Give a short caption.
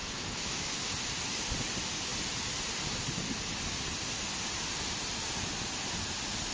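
Darbat waterfall's water cascading over rock ledges into a pool.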